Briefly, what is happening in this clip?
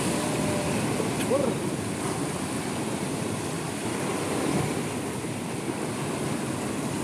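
Sea surf washing and breaking against a rocky shore: a steady rushing noise that swells a little now and then.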